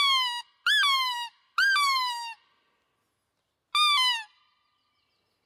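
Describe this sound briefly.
Crow locator call blown by hand: nine loud, harsh caws in groups of two, three, one and three, each note sliding down in pitch.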